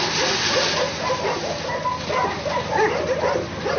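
Several dogs barking over and over. Underneath runs the low steady hum of the dump truck's engine, and the hiss of gravel sliding off its tipped bed fades out about a second in.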